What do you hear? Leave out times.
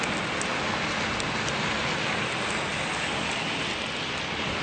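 Steady city traffic on a wet street: tyres hissing on wet pavement and the engines of passing cars, vans and a box truck.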